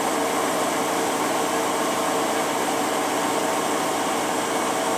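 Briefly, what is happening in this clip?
1969 Lucas horizontal boring mill running under power: a steady mechanical whine from its drive and feed gearing, with several steady tones.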